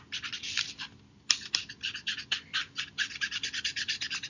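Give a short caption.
Felt-tip marker rubbing and scratching along the fluted rim of a paper plate, colouring it red.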